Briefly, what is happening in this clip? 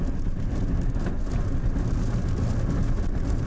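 Steady low drone of a vehicle on the move, engine and road noise heard from inside the cabin.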